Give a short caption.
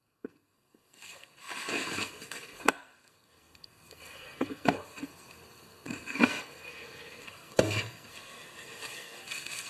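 Scattered knocks, clicks and rubbing of a plastic lawnmower wheel and tools being handled on a workbench.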